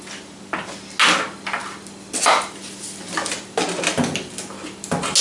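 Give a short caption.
A metal measuring spoon and a salt canister being handled on a kitchen counter.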